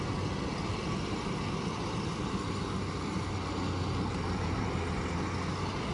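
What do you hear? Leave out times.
Yanmar AW70V crawler combine harvester running steadily as it cuts and threshes rice, with a constant low engine hum under the machinery noise.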